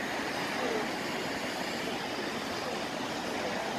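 Steady road traffic noise from a busy city avenue, with faint voices of passers-by.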